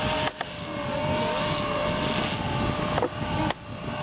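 Align T-REX 250 electric RC helicopter hovering low: a steady high whine from its motor and rotor, wavering slightly in pitch as the rotor load shifts.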